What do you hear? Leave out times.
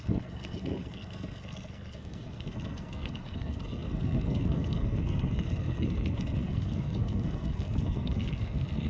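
Sea water lapping and splashing against a small boat's hull.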